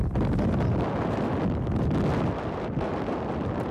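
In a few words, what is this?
wind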